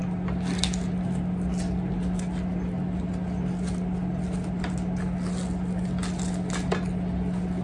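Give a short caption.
Plastic cling wrap being peeled off a cup of soup, a scatter of faint crinkles and small ticks over a steady low hum.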